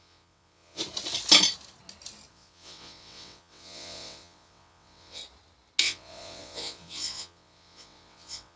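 Metal utensil scraping and clinking against a stainless steel pot while stirring stew. The loudest clinks come about one and a half seconds in, another cluster follows around six to seven seconds, and softer rubbing runs in between.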